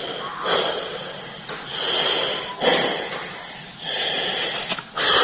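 A man breathing audibly close to the microphone: about six soft, noisy breaths in and out, the last one loudest.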